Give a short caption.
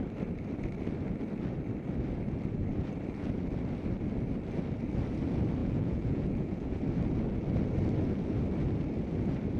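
Wind rushing over the microphone of a camera on a moving bicycle, with tyre and road noise: a loud, steady low rumble.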